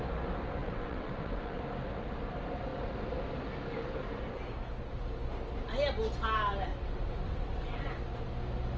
Changhua Station, Taiwan - walking in the Station
walking in the Station, From the station hall to the platform
Changhua County, Taiwan, 19 January